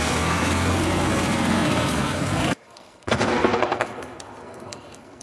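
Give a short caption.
A tracked armoured vehicle's engine and tracks running loudly.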